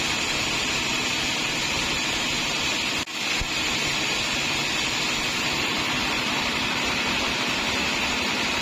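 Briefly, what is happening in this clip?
Band sawmill running steadily, its blade ripping lengthwise through a trembesi (rain tree) log.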